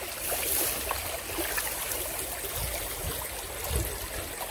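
Shallow, rocky river water trickling and flowing steadily, with a few soft low bumps in the second half.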